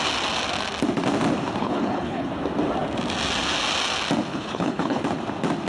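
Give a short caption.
Fireworks display going off: a run of sharp bangs and crackles.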